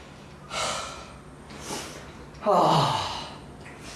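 A man's breathy exhale about a second in, then a voiced sigh that falls in pitch about three seconds in: the sound of effort while throwing a tall clay vase on a pottery wheel. A faint steady low hum runs underneath.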